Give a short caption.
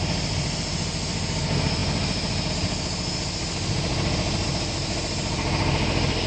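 Vertical form-fill-seal bag-making packaging machine running continuously, a steady mechanical hiss and hum.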